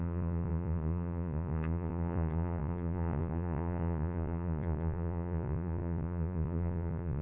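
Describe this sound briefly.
Marine diesel machinery running at a steady low rumble, with a faint steady hum above it and a few faint ticks.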